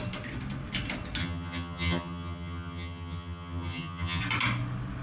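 Light metallic clicks and ticks of a steel cleaning-tool tube working against the brass nozzle and burner of a multifuel camping stove as the nozzle is unscrewed. There is a run of small ticks in the first two seconds and a sharper pair of clicks about four and a half seconds in.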